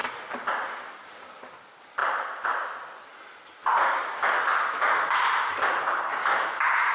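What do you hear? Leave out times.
Table tennis ball clicking off bats and the table: a few sparse bounces.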